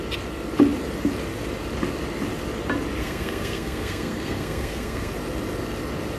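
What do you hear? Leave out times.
Wooden spatula stirring rice into a minced chicken and green pepper filling in a pan, knocking and scraping against the pan several times over a steady low hiss.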